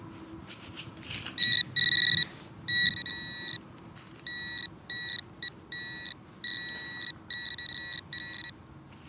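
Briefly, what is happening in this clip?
Handheld metal-detecting pinpointer beeping as it is probed through loosened soil, in short and longer high beeps at one steady pitch, the signal that a metal target is close in the hole.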